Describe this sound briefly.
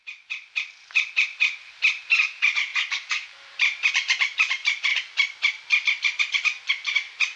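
A domestic goose honking in a fast, even series of loud calls.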